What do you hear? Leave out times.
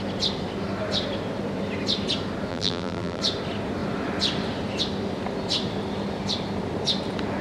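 Eurasian tree sparrow chirping.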